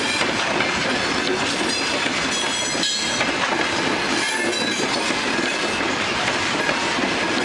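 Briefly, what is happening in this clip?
A long freight train of open-top wagons rolling past at steady speed: a continuous rumble of steel wheels on rail, broken by irregular clicking and clatter as the wheels cross rail joints.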